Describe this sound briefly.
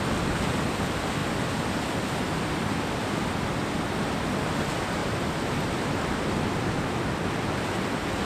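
Ocean surf washing on a beach.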